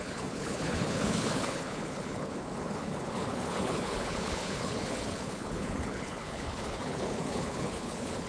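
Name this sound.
ocean waves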